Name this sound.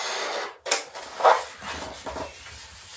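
scissors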